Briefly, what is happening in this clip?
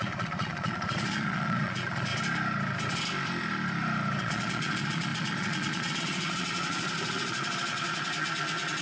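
Yamaha RXZ 135 single-cylinder two-stroke engine running.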